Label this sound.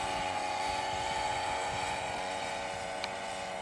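model airplane engine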